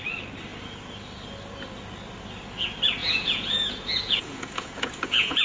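Small bird chirping: short arched notes, one just after the start, then a quick string of them about two and a half seconds in and another burst near the end, faint over a quiet background.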